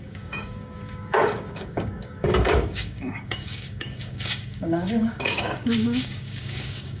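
Metal hardware and tools clinking and clanking as they are handled during fitting of tie-member bushes, washers and a bolt. A sharp metallic clack about a second in is the loudest, followed by a run of clinks and knocks, some briefly ringing.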